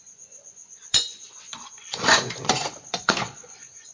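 Several sharp clinks and knocks of small hard objects being handled: one about a second in, then a cluster between two and three and a half seconds in. Under them a cricket chirps steadily, a rapid high pulsing.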